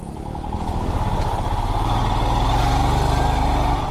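Motorcycle engine running while riding, growing louder over the first couple of seconds and then holding steady.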